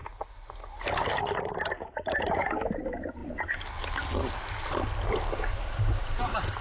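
Water sloshing, splashing and gurgling around a camera in a waterproof housing as it is dipped under the surface and brought back up, the sound muffled by the case. It starts quiet and turns loud and busy with bubbling clicks about half a second in.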